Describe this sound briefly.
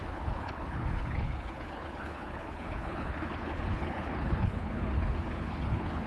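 British Rail class 37 diesel locomotive's English Electric V12 engine running as it draws in along the platform.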